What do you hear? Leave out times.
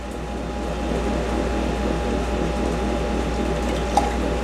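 An air fryer running.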